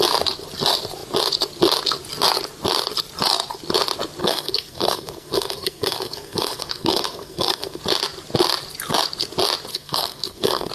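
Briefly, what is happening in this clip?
Frozen passion fruit ice, studded with seeds, being bitten and chewed.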